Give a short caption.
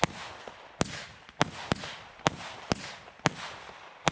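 Standard Fireworks Poseidon 90-shot firework cake firing. It opens with a rapid volley of shots and a spell of crackling.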